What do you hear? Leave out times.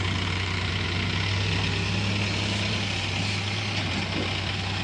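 Diesel engine of a Case 851EX backhoe loader running with a steady low hum.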